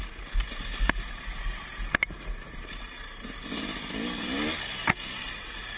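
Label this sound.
dirt bike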